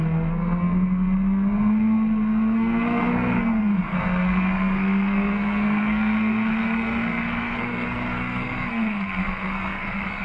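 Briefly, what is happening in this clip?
Honda H22 2.2-litre four-cylinder engine of a Civic EG hatchback at full throttle on track.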